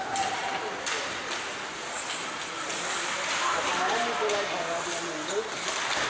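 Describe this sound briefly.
Ice hockey rink during play: sharp knocks of sticks and puck on the ice and boards at scattered moments, over voices shouting across the rink.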